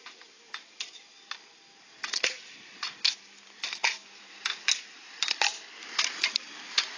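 Sharp, irregular clicks and clacks from an inline slalom skater working through the gates with ski poles on asphalt. They are sparse at first and come faster and louder from about two seconds in.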